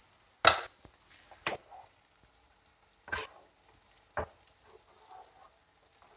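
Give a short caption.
A few sharp knocks and clinks of kitchen utensils on the pans.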